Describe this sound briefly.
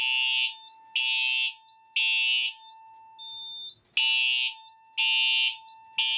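Simplex 4901-9820 fire alarm horn sounding in the temporal code-3 pattern (three blasts, a pause, repeating), set off by a pull-station alarm. It is very loud.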